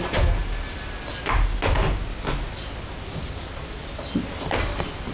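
Footsteps and shoe scuffs on a tiled floor: several separate knocks and scuffs, spaced about a second apart, over a quiet background.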